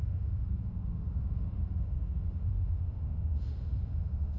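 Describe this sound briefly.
Lakeshore ambience dominated by a steady low rumble.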